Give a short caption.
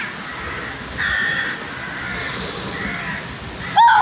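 Red fox barking.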